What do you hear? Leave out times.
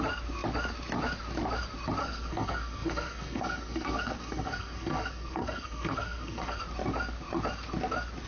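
Homemade Pringles-tube Stirling engine with a gravity-driven displacer running at about 100 rpm.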